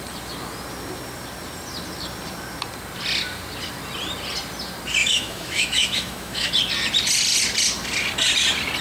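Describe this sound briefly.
White-cheeked starlings calling noisily.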